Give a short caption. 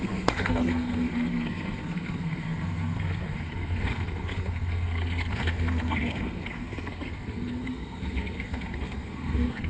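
Double-decker tour bus's engine running as it drives through traffic, its note stepping up and down with the gears over a heavy low road rumble, with a couple of sharp knocks from the ride.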